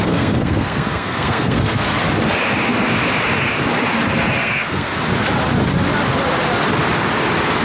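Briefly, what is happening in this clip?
Heavy rain and strong wind, a loud steady rush of noise with wind buffeting the microphone.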